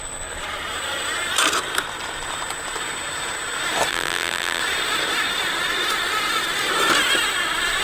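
Small electric motor and gears of a 1/10-scale RC crawler truck whining, the pitch wavering as the throttle changes, with two sharp knocks, one about a second in and one near the end.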